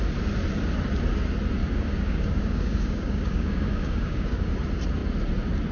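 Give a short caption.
Steady low rumble of city street noise, most likely traffic on wet streets.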